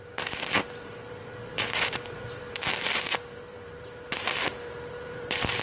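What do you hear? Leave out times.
Stick (arc) welding on thin sheet-metal square tube, done in short stitch bursts.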